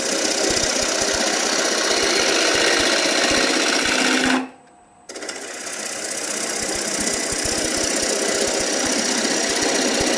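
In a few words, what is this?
wood lathe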